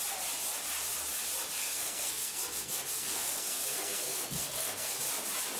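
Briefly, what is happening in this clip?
150-grit sandpaper on a handled hand sander scrubbing quickly over dried spackle patches on drywall: a steady, loud scratching rasp that runs on without a break.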